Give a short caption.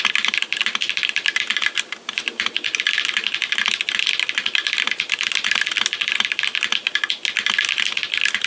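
Fast, steady typing on a custom 60% mechanical keyboard: Holy Panda tactile switches lubed with Tribosys 3204, in a black aluminum KBDfans Tofu60 case with ePBT keycaps. A dense run of keystroke clacks with a few brief pauses, a sound the builder calls pretty good but a little hollow.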